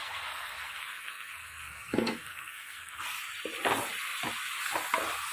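Macaroni with spinach puree sizzling in a hot kadai as it is stirred, a steady frying hiss with a spatula knocking against the pan several times in the second half.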